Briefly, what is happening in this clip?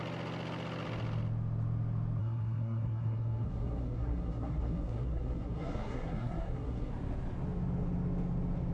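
MAN KAT 4x4 truck engine running under way, heard from inside the cab, its note shifting up and down in steps.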